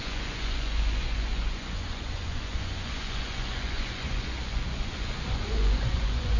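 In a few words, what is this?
rain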